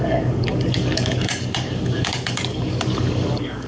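Carbonated sparkling water poured from a can over ice cubes in a glass. Sharp, irregular clicks and cracks of the ice run through the pour, over a steady low hum.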